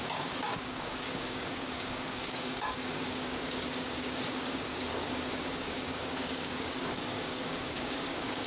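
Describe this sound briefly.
Sweet potato balls deep-frying in hot oil: a steady sizzle under a constant low hum.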